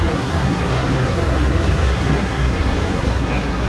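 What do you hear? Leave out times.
Car driving, with steady engine and road noise heard from inside the cabin.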